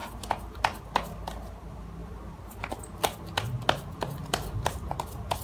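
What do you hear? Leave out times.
Tarot cards being handled and shuffled by hand: irregular sharp clicks and snaps of card edges that come in clusters with short lulls, over a low steady hum.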